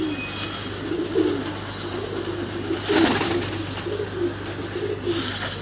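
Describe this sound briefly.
Domestic pigeons cooing over and over in a loft.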